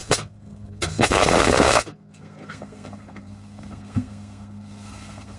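MIG welding arc tacking a steel nose onto a gas-bottle pig: two short bursts, then one steady burst of about a second, followed by faint handling sounds.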